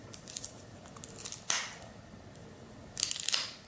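Wrapper of a 1988 Topps baseball sticker pack being torn open by hand, crinkling and tearing in short bursts: once a little before halfway and again in a longer run near the end.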